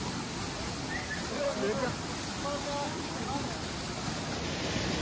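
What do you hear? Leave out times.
Waterfall pouring onto rock and a shallow pool.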